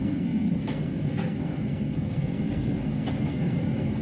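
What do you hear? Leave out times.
Mugunghwa-ho passenger train running at speed, heard from inside the carriage: a steady low rumble of wheels on rails with scattered clicks from the rail joints.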